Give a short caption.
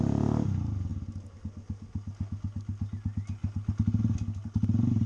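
Motorcycle engine running while being ridden. It pulls steadily on the throttle.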